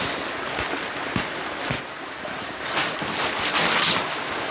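Rustling of clothing and a ground sheet as a person sits down and settles onto a mat in the snow. Three sharp clicks come about half a second apart in the first two seconds, and a few louder rustles come near the end.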